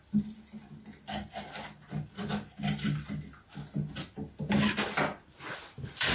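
Split pieces of lightered pine (fatwood) knocking and scraping against each other and the stove's firebox as they are laid in by hand, a run of short wooden clatters with a sharper knock near the end.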